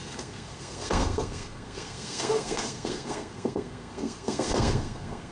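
Two sharp knocks, about three and a half seconds apart, over faint room sounds.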